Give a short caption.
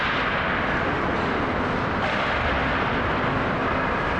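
Ice hockey skate blades scraping and carving the ice.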